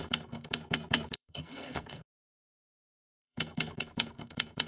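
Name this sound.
typewriter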